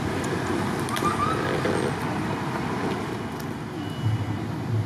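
Steady outdoor background noise, like distant traffic, with a brief faint chirp about a second in.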